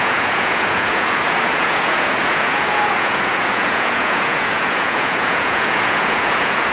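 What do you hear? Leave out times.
Theatre audience applauding, a dense, unbroken clapping that holds steady throughout.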